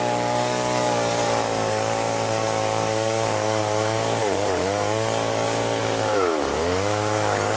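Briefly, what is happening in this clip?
Stihl MS 381 two-stroke chainsaw ripping a meranti log lengthwise at full throttle.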